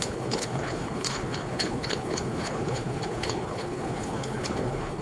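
Small plastic clicks and ticks, irregular and a few a second, as the clamp knob of a telescope smartphone adapter is turned to tighten it against a phone. Steady hiss underneath.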